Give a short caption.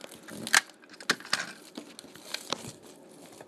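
Handling noise of a phone camera being moved and set in place.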